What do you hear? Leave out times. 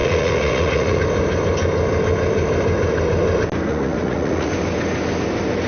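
Indian Railways diesel locomotive's engine running steadily, heard from inside the cab.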